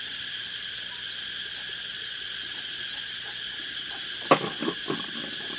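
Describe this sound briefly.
A steady, dense chorus of insects chirping.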